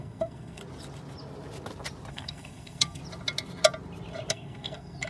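Light, scattered clicks and taps of the plastic seal plate of a Pentair IntelliFlo pool pump being handled and fitted onto the motor, several with a short ringing note, the sharpest about three and a half seconds in.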